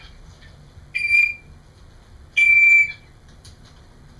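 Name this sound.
parrot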